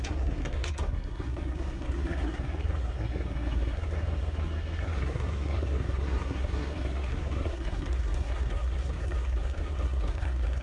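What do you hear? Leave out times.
A UTB 445 tractor's diesel engine running steadily, heard from inside its cab.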